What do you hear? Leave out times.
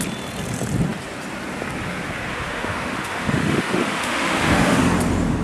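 A car drives past on the street.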